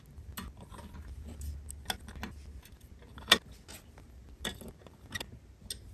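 Hand screwdriver driving small screws into a hard drive through a metal drive tray: faint, irregular clicks and ticks of metal on metal, the sharpest about three seconds in.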